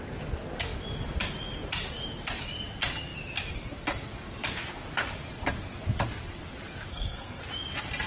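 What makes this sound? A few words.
knocking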